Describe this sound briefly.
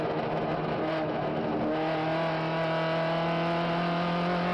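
Volkswagen Gol rally car's engine driven hard on a gravel road, heard from inside the cabin.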